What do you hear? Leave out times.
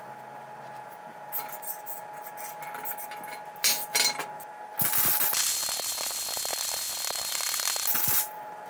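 Stick (arc) welder laying short tack welds on steel.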